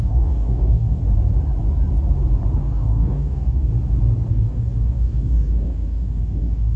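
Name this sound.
rumble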